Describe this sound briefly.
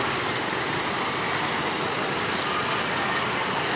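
Motorcycle and street traffic noise at a railway level crossing.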